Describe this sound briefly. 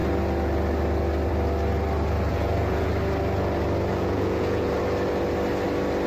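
A copper cable granulator and separator running steadily: a loud, constant mechanical hum with several steady tones over a rushing noise.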